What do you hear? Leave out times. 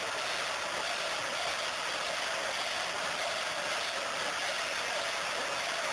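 Steady, continuous din of a large, dense crowd, with no single voice or beat standing out.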